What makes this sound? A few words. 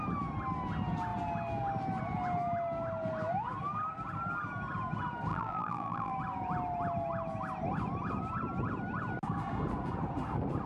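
siren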